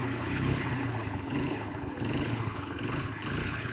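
Motorcycle engine idling steadily. It has only just been started after much effort, a bike that the rider says won't start in the mornings.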